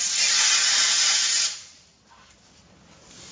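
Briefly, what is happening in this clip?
Compressed-air blow gun blasting air through a freshly cut hydraulic hose to clear out the grinding dust and steel-wire dust. It makes two long hissing blasts.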